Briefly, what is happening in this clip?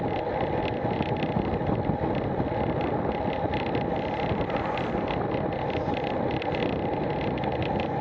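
Steady wind rush over a bike-mounted action camera's microphone, mixed with road-bike tyre and road noise while riding along a tarmac lane.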